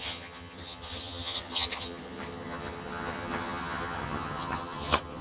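Cats crunching dry kibble, with crisp bites and clicks against the plastic tub and one sharp click near the end.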